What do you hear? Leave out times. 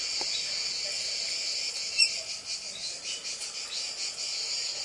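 Insects chirring steadily in a high, even chorus.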